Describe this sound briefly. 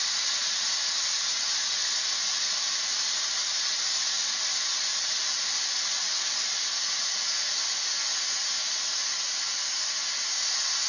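Steady hiss of air escaping from a Chevrolet Volt's right front tire, its valve stem held open with an air chuck: the overinflated tire is being deflated so its pressure drop triggers the TPMS sensor relearn.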